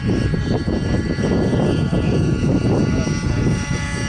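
Radio-controlled model helicopter in flight, its smoking glow engine and rotors giving a steady, loud whine of several high tones over a low rumble.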